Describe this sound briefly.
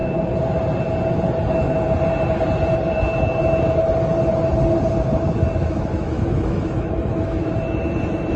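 Jet engines of a Boeing airliner taxiing at low thrust: a steady rumble with a held whine, and a faint high tone that comes and goes.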